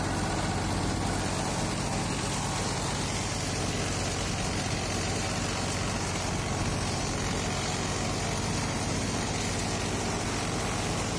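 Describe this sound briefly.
Wood chipper shredding kikar (acacia) branches as they are fed into its chute: a continuous, even noise of wood being chipped over a steady low hum from the machine's drive.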